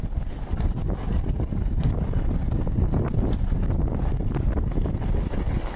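Heavy rain pouring onto wet pavement, with wind buffeting the phone's microphone in a loud low rumble and scattered sharp taps.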